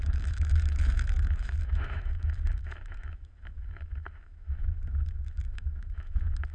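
Wind buffeting the camera microphone in a strong, gusty rumble that eases for about a second midway and then comes back, with scattered faint clicks.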